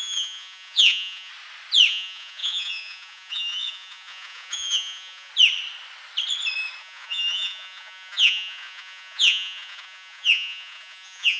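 Osprey calling: a series of sharp, down-slurred whistled calls about once a second, mixed with quicker clipped double notes, over a faint steady hiss.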